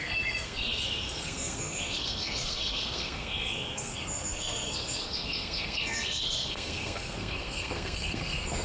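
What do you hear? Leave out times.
Several wild birds singing and calling over one another, with many short rapid trills at different pitches, over a steady low rumble.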